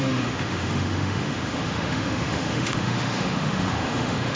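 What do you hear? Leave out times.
Cars and motorbikes driving through a flooded street: a steady wash of tyres through standing water and passing engines.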